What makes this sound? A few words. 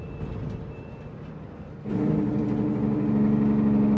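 truck engine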